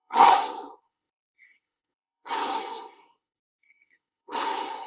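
A man breathing out hard three times, about two seconds apart, while holding a plank: effortful breathing under strain near the end of a one-minute hold.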